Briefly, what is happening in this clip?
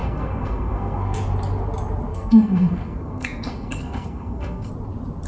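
Someone eating.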